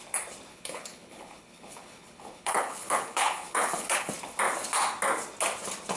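Table tennis rally: the ball clicking off the paddles and the table. Two single taps come early, then after a short pause a quick back-and-forth of about three hits a second starts about two and a half seconds in.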